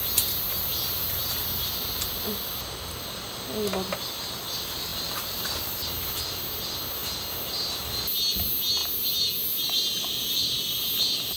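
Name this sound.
insects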